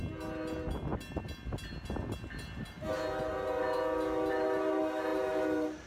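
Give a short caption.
Diesel locomotive engine running.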